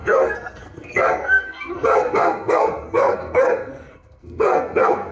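A dog barking repeatedly in quick runs of about three barks a second, with a short lull about four seconds in.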